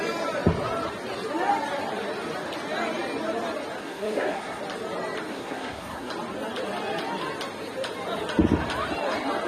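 People talking and chattering, with two brief dull thumps, one about half a second in and one near the end.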